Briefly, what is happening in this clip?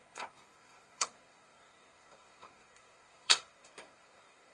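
Scattered clicks, taps and short scrapes of a steel caliper working on an aluminum plate clamped in a vise, with scratchy passes of the caliper jaw scribing layout marks through layout fluid.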